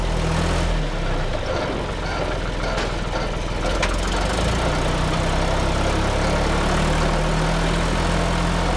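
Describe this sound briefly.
Tractor engine running steadily under way, its low note shifting slightly.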